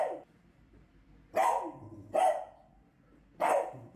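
Small dog barking four times, head raised toward the kitchen counter: begging for food she can see up there.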